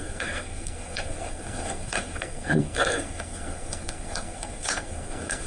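Irregular small metallic clicks and taps as a thin hex key is worked through a mountain bike's rear-suspension linkage bearing to free the spacer, a few of them sharper than the rest.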